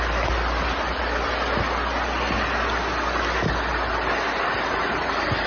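Steady rush of a rocky jungle stream flowing over stones, with a few light knocks scattered through it, the sharpest just past the middle.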